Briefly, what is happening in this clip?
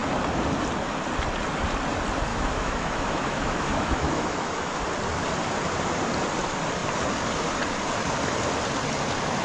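Steady rushing water noise at the water's edge, even and unbroken throughout.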